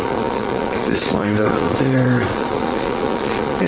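A man's voice: two brief spoken bits, about a second in and about two seconds in, over quiet room tone.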